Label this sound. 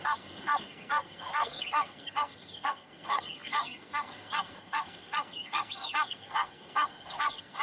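goose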